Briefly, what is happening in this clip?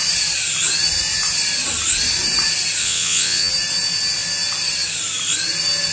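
Toy RC helicopter's small electric rotor motors whining at a high pitch, the pitch rising and falling again and again as the throttle changes.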